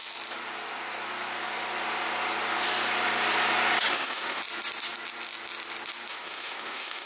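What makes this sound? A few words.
welder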